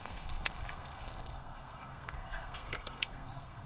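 Low outdoor rumble of wind on the microphone, with a few faint clicks about half a second in and again around three seconds in.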